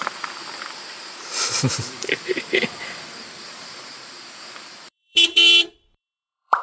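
Two short car-horn toots in quick succession, then a single sharp click. Before them there is faint night-time outdoor background with a few light knocks and rustles.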